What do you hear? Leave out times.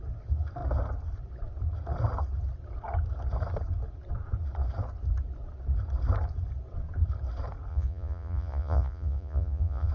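Outrigger canoe paddling.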